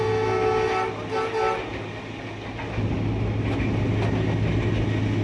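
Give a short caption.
Diesel-electric locomotive engine running under power, heard from inside the cab.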